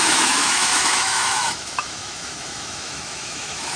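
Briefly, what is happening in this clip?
A chainsaw cutting firewood: three short bursts of cutting with lulls between.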